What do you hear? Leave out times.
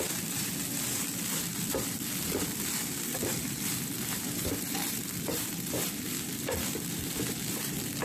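Fried rice with broccoli sizzling in a hot skillet while a wooden spatula stirs and turns it, with irregular knocks and scrapes of the spatula against the pan.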